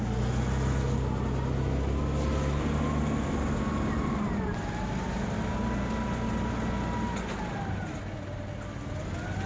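Hyster S80XL2 LP-gas forklift engine running as the truck moves, a steady engine hum with a whine that slowly rises and falls in pitch.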